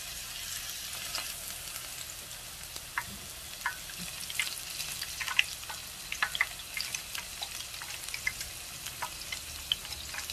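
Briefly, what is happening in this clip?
Batter-coated crown daisy sprigs frying in hot oil in a pan.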